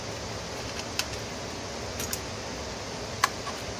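A few small clicks and taps as a computer motherboard and a plastic pry tool are handled, the loudest about three and a half seconds in, over a steady low hum.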